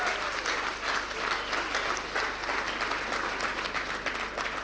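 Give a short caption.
Audience applauding, a dense steady patter of many hands clapping.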